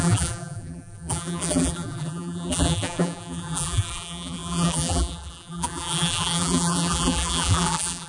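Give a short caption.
Beyblade spinning tops whirring and clashing in a plastic stadium, with a run of uneven sharp clicks and clacks as they strike each other and the stadium wall.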